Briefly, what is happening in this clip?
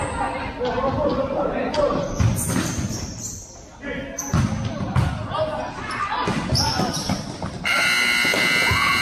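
Futsal ball kicks and bounces echoing in a large indoor hall, with players calling out.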